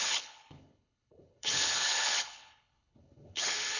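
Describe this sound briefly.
Cordless drill-driver whirring in short runs, three in quick succession and a longer one later, backing screws out of a carburetor, between light clicks and taps of small metal parts being handled.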